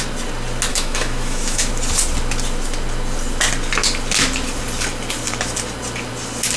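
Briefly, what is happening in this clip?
Trading cards and card packaging being handled: scattered small clicks, rustles and scrapes.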